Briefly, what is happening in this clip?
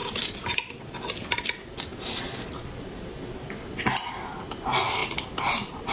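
Chopsticks clicking and scraping against a glass bowl as rice is shoveled from it, in quick clusters of taps separated by short lulls.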